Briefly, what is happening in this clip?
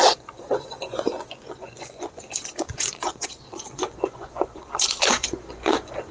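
Close-up chewing and crunching of a meal eaten by hand: raw green vegetables, spicy squid and rice, with irregular sharp crunches and wet mouth sounds.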